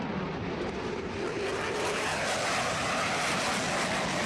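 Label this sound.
jet engine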